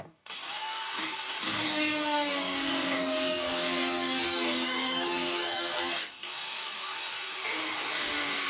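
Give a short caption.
Angle grinder cutting fan openings in a sheet-metal bus panel.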